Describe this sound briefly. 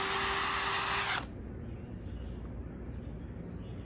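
DeWalt cordless drill driving screws into weathered wooden boards.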